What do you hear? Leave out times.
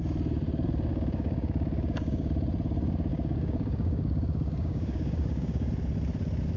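Dirt bike engines running: the rider's own bike close up, with other trail bikes of the group around it. The sound is loud and continuous.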